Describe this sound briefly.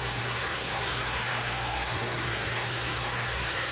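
Chopped meat, tomatoes, carrots and bell pepper sizzling steadily in a nonstick frying pan as they are stirred with a silicone spatula.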